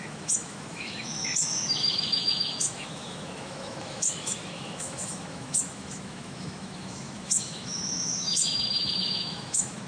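Birds calling outdoors: short high chirps about once a second, and twice a longer high call that ends in a rapid trill, over a steady low hum.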